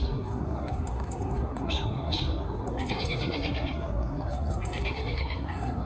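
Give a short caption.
Small birds chirping in the background.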